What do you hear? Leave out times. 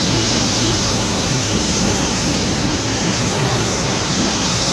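Steady rushing noise of an automatic paint spraying and drying line running: machinery and moving air, even and unbroken.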